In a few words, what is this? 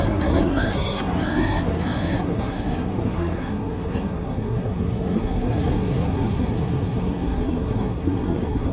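gull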